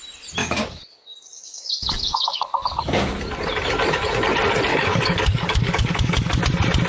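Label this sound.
model engine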